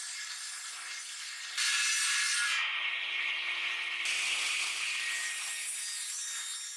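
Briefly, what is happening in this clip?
Sliding table saw running and cutting through a thick laminated block of Jarrah and Blackwood hardwood: a steady, loud sawing noise over the hum of the saw.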